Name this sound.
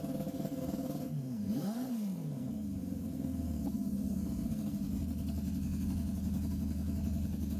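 motorcycle engine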